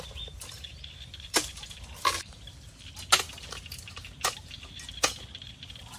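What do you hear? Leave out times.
A young bamboo shoot cracking and snapping as it is bent back and forth by hand to break it off: about six sharp cracks at uneven intervals, the first one the loudest.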